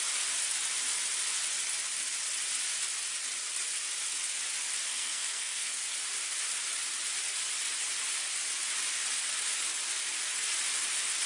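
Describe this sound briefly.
Steady hiss of hard little snow pellets falling on the frozen ground and brush.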